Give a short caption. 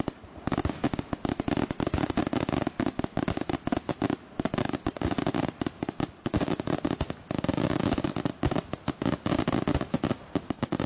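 Daytime fireworks: aerial shells bursting into clusters of many small reports. It makes a dense, rapid rattle of bangs with only brief let-ups.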